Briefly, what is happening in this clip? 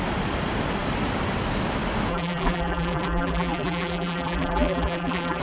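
Steady, even rushing outdoor background noise with no distinct events standing out.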